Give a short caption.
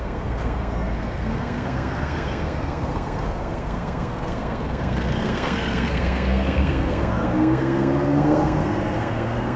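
Road traffic at a city intersection: cars and a van passing close by with a steady low rumble.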